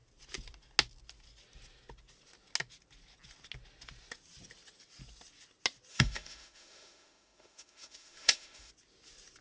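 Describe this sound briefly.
Hands handling a JBL Flip 4 speaker while fitting its fabric-covered grille back on: irregular sharp plastic clicks and knocks with some rubbing and low thumps.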